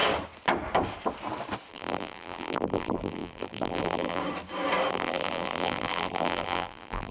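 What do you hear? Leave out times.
Long wooden pole scraping and rubbing in repeated strokes against the snowy roof edge.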